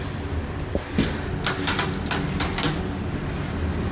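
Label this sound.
elevator button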